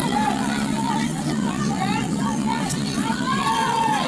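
Footballers shouting and calling to each other on the pitch in short rising-and-falling cries, over a steady low background rumble.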